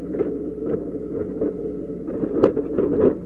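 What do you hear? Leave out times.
Doosan DX140 excavator's diesel engine running steadily under hydraulic load, heard from the cab, while the bucket scrapes and knocks against earth and stones.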